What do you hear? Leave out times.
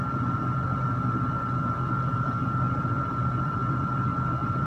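Electric stand fan running.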